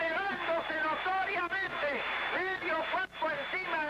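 A man's Spanish radio sports commentary, talking continuously: speech only.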